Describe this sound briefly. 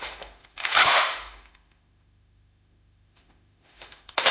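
Dry reloading of an unloaded Ruger 10/22 semi-auto .22 rifle: magazine and bolt clicks and clacks in several bursts, each ending in a loud, sharp metallic clack. Each one rings briefly off the hard tiled walls of a small bathroom.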